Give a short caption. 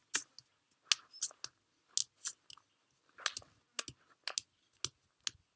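Forearms and fists repeatedly striking a tree trunk in arm-conditioning drills.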